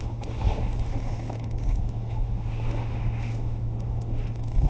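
Steady low engine hum over a rumbling background, with a few light clicks and knocks.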